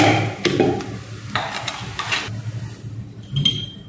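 Cumin seeds hitting hot oil in a nonstick pan and sizzling in short hissy bursts, loudest as they go in at the start. A brief clink comes near the end.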